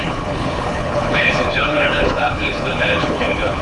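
Monorail car running along its beamway, heard from inside the cabin as a steady rumble and hiss. Indistinct voices come in over it from about a second in.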